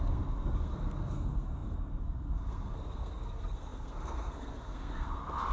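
Steady low rumble of a car's engine and tyres on the road, heard from inside the cabin through a dash cam. A higher-pitched noise builds in the last second.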